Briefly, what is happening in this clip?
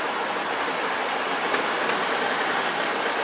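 Liebherr R 936 crawler excavator working: its diesel engine running under load with the rush of hydraulics, and a faint knock now and then.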